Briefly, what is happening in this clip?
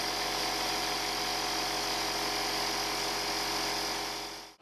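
Husky C303H 30-gallon oil-free electric air compressor running steadily, with a couple of faint steady high whines over the motor.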